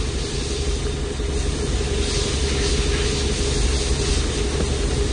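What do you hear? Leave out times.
A steady low mechanical hum with hiss, with a steady tone on top.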